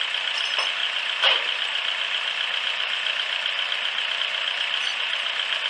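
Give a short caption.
Small engine idling steadily.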